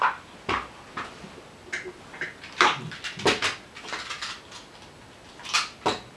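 Plastic dice clicking and rattling as a hand rummages through a small box of dice, with a few sharper clacks as dice are picked out and set down on the table.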